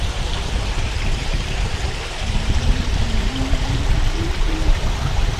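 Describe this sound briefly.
Small garden waterfall splashing steadily into a koi pond, with wind rumbling on the microphone.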